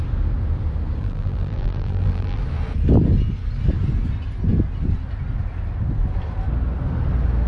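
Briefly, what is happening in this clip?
Outdoor street ambience: wind rumbling on the microphone over traffic going by, the sound changing abruptly at a few cuts.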